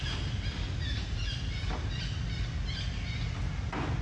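Small birds chirping in short, high notes over a steady low rumble, with a sharp click about four seconds in.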